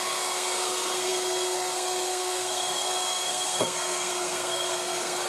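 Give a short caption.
Tefal Dual Force TY6751 cordless stick vacuum running on the higher of its two suction powers: a steady motor whine over rushing air.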